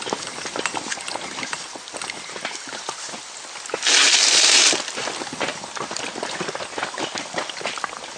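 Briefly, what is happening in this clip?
Small waves lapping and splashing against the side of an inflatable boat.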